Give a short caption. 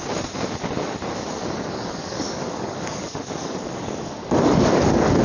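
Butane lighters burning with their valves unable to shut off. A few small pops and crackles come first.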